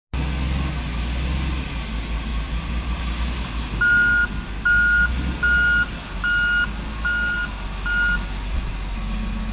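Hitachi ZW220 wheel loader's diesel engine running under load, with its reversing alarm beeping six times, evenly spaced about a second apart, in the middle as it backs away from the coal pile.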